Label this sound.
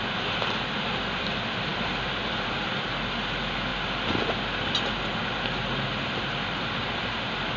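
zipper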